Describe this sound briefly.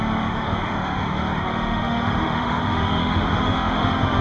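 Racing kart engine under hard throttle, heard onboard.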